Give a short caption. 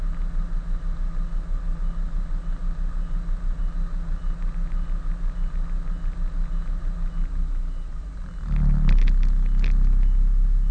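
Kenworth truck's diesel engine idling steadily with an even low pulse.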